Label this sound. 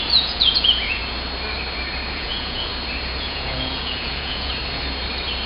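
songbird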